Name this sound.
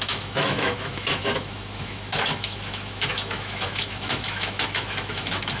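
PC assembly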